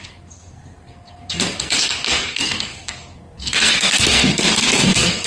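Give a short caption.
Goldendoodle's claws and paws skittering and thudding on a hard floor in play, in three bursts of rapid clicking, the last the longest.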